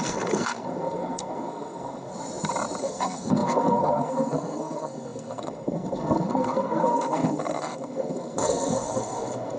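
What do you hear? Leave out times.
Scuba regulator breathing heard underwater.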